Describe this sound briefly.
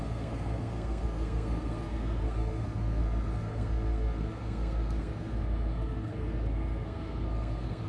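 Tugboat's diesel engine running under way, a deep, rapidly pulsing rumble that slowly fades as the tug moves off.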